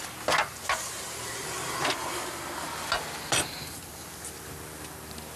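Sharp metal knocks and clunks as a hand truck and a wheeled copier pallet are slid into a minivan's cargo area. There are two knocks about half a second to a second in, and two more just after three seconds.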